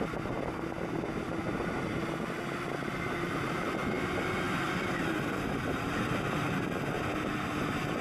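Caterpillar 777 mining haul truck's diesel engine running steadily as the loaded truck drives along, with wind noise on the microphone.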